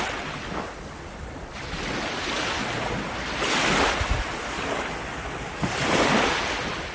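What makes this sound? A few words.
ocean waves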